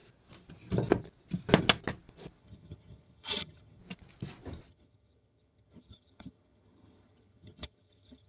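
Masking tape being pulled off and pressed down over the joints of a wooden frame, with rustling and light knocks of hands and wood parts on the bench, and one sharp tearing hiss near the middle. After that only a few faint ticks and taps.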